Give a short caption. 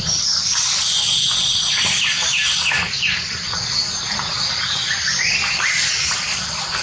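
Forest ambience: a steady high insect drone.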